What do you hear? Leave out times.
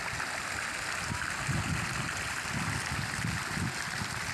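Small jet fountains in an ornamental pond splashing: a steady rush of falling water, with irregular low rumbles underneath.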